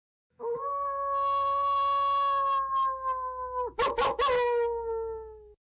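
A long, loud howl held on one steady pitch for about three seconds. About four seconds in it breaks into a brief choppy sound, then a second howl follows, sinking slightly in pitch before it cuts off.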